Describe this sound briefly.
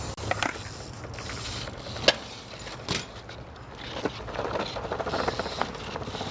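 BMX bike tyres rolling over brick and concrete pavement, a steady rumble full of rattles and clicks from the bike.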